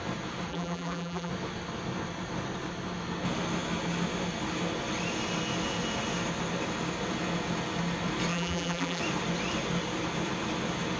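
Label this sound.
angle grinder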